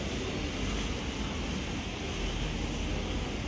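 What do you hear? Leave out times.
Steady city street ambience: a low rumble with a faint murmur of passers-by, and wind buffeting the microphone.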